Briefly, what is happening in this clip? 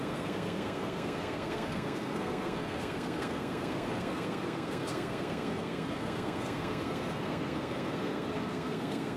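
Steady cabin noise inside a Boeing 787 airliner in flight: a constant rumble of engines and rushing air, with a faint steady whine above it.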